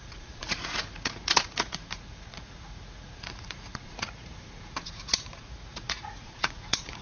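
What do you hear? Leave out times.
Irregular light clicks and taps of a Bachmann 'Edward' model locomotive and its tender being fitted onto the rails by hand, the wheels and plastic body knocking against the track.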